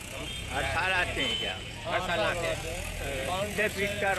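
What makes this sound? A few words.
speech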